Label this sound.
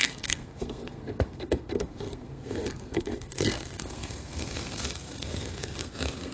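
tape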